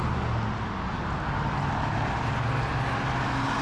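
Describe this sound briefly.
City street traffic.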